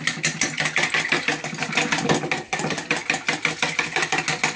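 Egg batter being whisked in a stainless steel mixing bowl: a rapid, even clatter of the utensil striking the metal bowl, many strokes a second.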